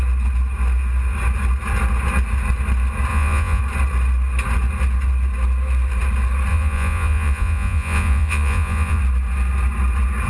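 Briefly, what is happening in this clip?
Dirt-track hobby race truck running on the track, heard from inside its cab: a loud, steady engine drone with a heavy low rumble.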